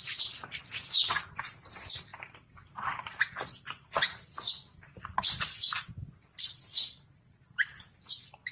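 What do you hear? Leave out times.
Baby macaque screaming over and over.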